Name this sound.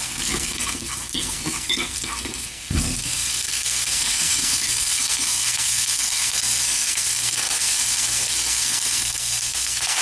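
frying pan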